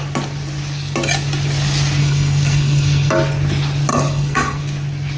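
Spoon stirring chopped capsicum and onion frying in oil in a stainless steel pan, mixing in the spices, with a steady sizzle and irregular sharp clicks and scrapes of the spoon against the pan about once a second. A steady low hum runs underneath.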